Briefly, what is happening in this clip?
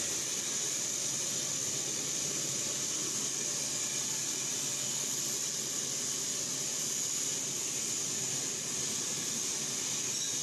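Diesel engine running steadily, with a constant high-pitched hiss over the engine note.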